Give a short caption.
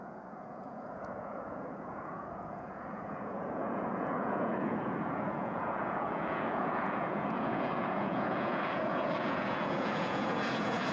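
Boeing 737-200's Pratt & Whitney JT8D turbofan engines as the jet approaches and passes low overhead on landing.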